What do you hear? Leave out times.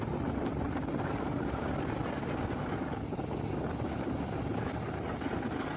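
Honda SP single-cylinder motorcycle engine running steadily under way, heard over rushing wind and road noise.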